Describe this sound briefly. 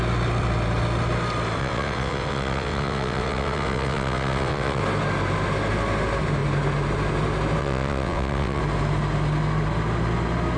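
Diesel farm tractor engine running steadily under load as it pulls a rear rotary tiller through flooded paddy soil.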